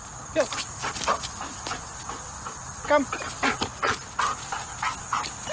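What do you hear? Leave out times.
A Belgian Malinois makes short vocal sounds several times while working for a ball toy, between spoken obedience commands.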